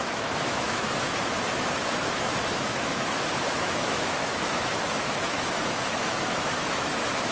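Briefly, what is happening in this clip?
A small waterfall of a mountain stream running over rocks: a steady rushing of water, mostly hiss with little low rumble, unchanging throughout.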